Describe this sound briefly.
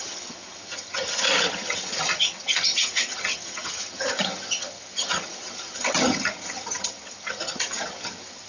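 Fife canaries moving about their breeding cages: a steady light patter of small scratches, ticks and rustles from feet on perches, wire and floor litter, with bursts of wing flutter.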